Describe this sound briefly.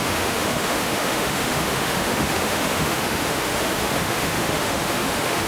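Steady, even rushing noise with no firework bursts.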